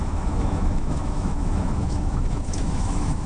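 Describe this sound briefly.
Steady road noise of a moving car heard from inside the cabin, a heavy low rumble from tyres and wind.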